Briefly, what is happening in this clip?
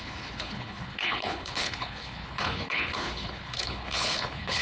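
A ratcheting wrench clicking in quick runs of clicks as it tightens the mounting bolts of a sewing machine servo motor's bracket.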